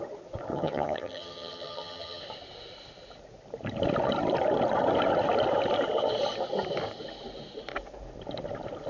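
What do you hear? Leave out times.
A diver breathing underwater.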